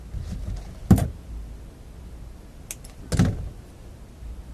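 Handling noises: two dull knocks about two seconds apart, with a sharp click just before the second, as hands work a new filter capacitor and its leads into place.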